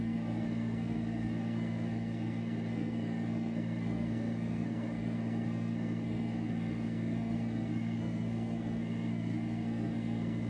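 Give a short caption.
Steady cabin drone of a Boeing 767 in flight, its two turbofan engines and the airflow heard from inside the passenger cabin, a loud constant rumble with several steady low hums.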